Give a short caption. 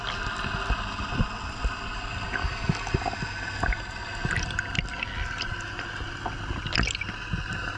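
Water gurgling and sloshing.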